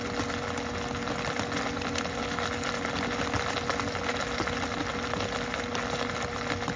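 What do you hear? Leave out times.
A steady mechanical hum with a faint held pitch under it, even throughout, like an engine or motor running at idle.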